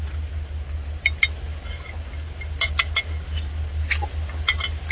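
A metal spoon clinking and scraping against a glass food container while scooping rice: about eight sharp, irregular clinks over a steady low rumble.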